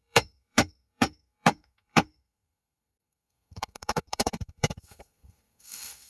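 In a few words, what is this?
hammer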